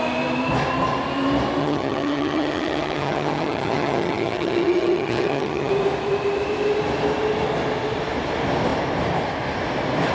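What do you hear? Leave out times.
JR Kyushu 305 series electric train accelerating out of the station, its Toshiba VVVF inverter and permanent-magnet synchronous motors giving several whines that climb steadily in pitch as it gathers speed. Wheel and rail noise run under the whine, with a few clacks over rail joints.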